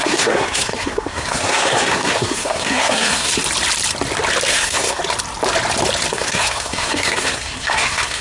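Pond water splashing and trickling, with many irregular short, sharp splashes and drips.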